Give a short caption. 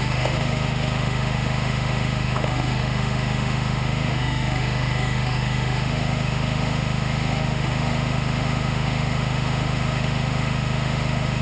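Regon R1 firewood processor's engine running steadily.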